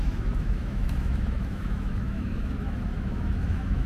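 Outdoor urban ambience: a steady low rumble of distant traffic, with no single event standing out.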